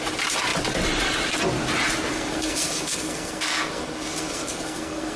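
A block of raw ground beef slid from its tray into an oiled frying pan, landing with a thump about half a second in, followed by a few light crackles from the pan over a steady low hum.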